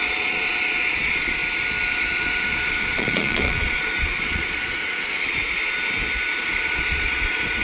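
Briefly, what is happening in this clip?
Handheld vacuum cleaner switches on and runs with a steady high motor whine as it sucks dust from around the scanner's paper-feed roller and sensor area.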